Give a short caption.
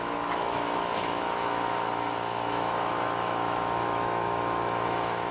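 Small water-cooled portable high-pressure air compressor running steadily with a loud, high-pitched whine, almost 110 decibels on a sound meter.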